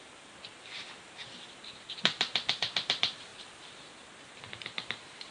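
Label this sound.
stick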